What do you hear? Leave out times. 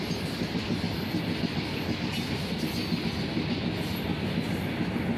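A goods train of open freight wagons running through at speed: a steady, loud rumble and clatter of wagon wheels on the rails.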